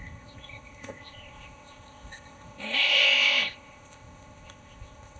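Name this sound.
lamb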